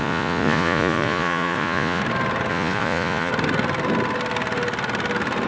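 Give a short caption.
Kubota walking tractor's single-cylinder diesel engine running steadily under load, with a knocking diesel beat, as it tows a loaded trailer through mud.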